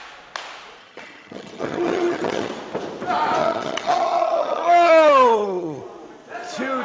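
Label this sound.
wrestling impacts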